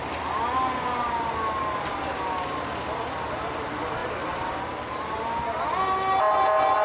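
Fire engine siren wailing: it rises quickly, then falls slowly in pitch, and winds up again about five and a half seconds in. Near the end, a few short horn blasts sound over it; they are the loudest part.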